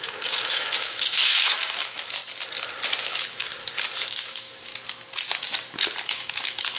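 Foil trading-card pack being crinkled and pulled open by hand. The crackling is densest and loudest about a second in, then thins to scattered crinkles.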